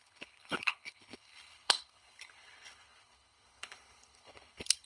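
Four sharp clicks a second or two apart from small hard objects being handled, the loudest about two seconds in and near the end, with a quiet room between them.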